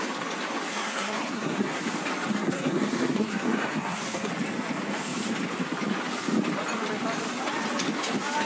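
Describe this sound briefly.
Demy-size sheet-fed offset printing press running steadily.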